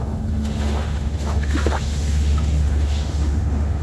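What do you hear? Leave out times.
Small waves washing up over a concrete seawall.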